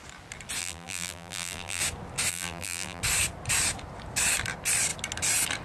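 Aerosol spray-paint can hissing in a quick series of short bursts, about two a second.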